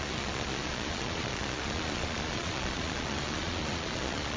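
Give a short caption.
Waterfall and torrent rushing steadily through a narrow rock gorge: a constant, unbroken wash of falling water.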